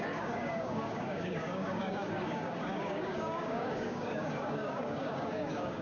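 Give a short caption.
Crowd of many people talking at once: a steady hubbub of overlapping voices with no single speaker standing out.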